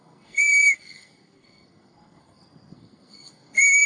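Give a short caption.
A parrot calling loudly and repeatedly.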